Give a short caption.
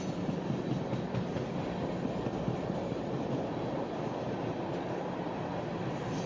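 Freight train cars rolling past with a steady rumble of steel wheels on rail and clickety-clack over rail joints. Brief high wheel squeals come through now and then.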